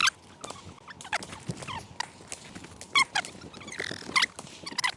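Footsteps on gravel: irregular short, sharp crunches, a few a second, with a squeaky edge.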